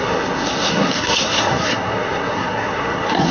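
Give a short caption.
A knife and gloved hands working a sturgeon on a plastic cutting board while gutting it: a handful of short knocks and clinks of the blade and fish on the board.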